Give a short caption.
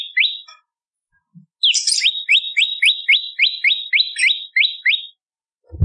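Prenjak lumut (olive-backed tailorbird) singing.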